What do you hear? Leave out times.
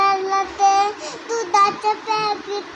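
A young child singing a high-pitched tune without accompaniment: a string of short held notes, some sliding up or down into the next.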